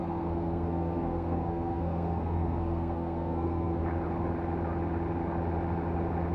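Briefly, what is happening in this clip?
Single-engine light airplane's piston engine and propeller running steadily in flight, a loud even drone heard inside the cockpit.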